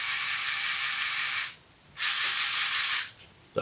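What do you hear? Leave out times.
LEGO Technic M-motor and its gearing whirring as it swings the model's front tool sideways under remote control.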